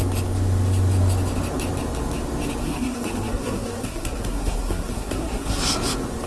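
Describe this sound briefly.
Coloured pencil scratching on toned gray paper in quick, short repeated strokes, shading fur.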